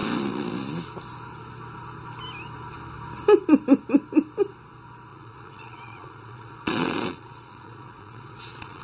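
Tabby kitten hissing, in a burst of about a second at the start and a short one near the end. In the middle comes a quick run of about six short pitched sounds, the loudest part.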